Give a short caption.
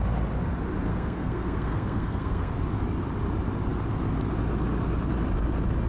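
A 2005 ComfortStar central air conditioner's outdoor condensing unit running just after startup: a steady low hum with fan noise over it.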